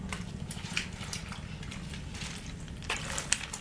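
Wet crackling and small splashes in shallow muddy water as small fish are picked out by hand, over a steady low hum. A few sharper splashes come about three seconds in.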